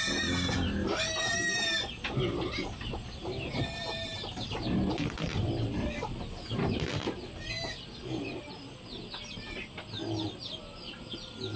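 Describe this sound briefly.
Birds chirping in a long run of short, high, falling chirps, with a few sharp knocks scattered through.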